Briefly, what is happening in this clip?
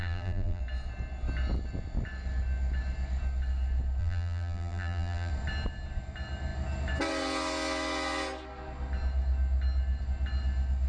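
Air horn of a BNSF SD70ACe diesel locomotive sounding the grade-crossing signal: long, long, short, long, over the steady low rumble of the approaching train's diesel engines.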